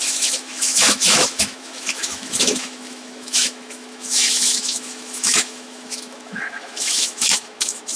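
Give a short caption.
Clear plastic bag and bubble wrap crinkling and rustling in irregular bursts as a bagged football helmet is handled.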